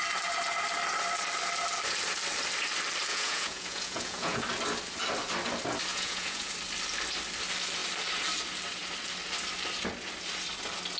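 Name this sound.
water tap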